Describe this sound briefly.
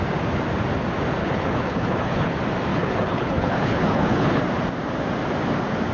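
Water of the Marmore Falls crashing down: a loud, steady rush of falling water.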